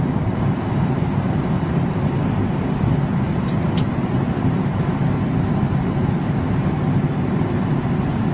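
Steady rumble of jet engines and rushing air heard inside the cabin of a Boeing 737 airliner in cruise. It cuts off suddenly near the end.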